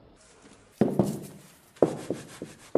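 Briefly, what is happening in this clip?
Water running and splashing in a stainless-steel sink as a rusty steel axe head is washed of its cleaning agent, in several short cut clips.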